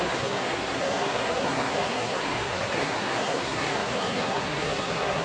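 Steady, even background noise of a large exhibition hall, with no distinct event standing out.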